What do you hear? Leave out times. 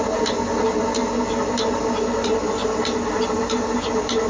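Milking machine running while milking.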